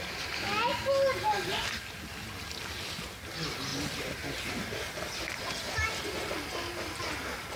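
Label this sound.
voices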